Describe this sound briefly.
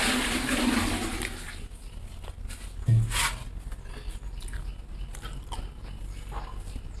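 Close-up eating sounds of a man eating roti and curry with his fingers from a steel plate: chewing and small scattered clicks.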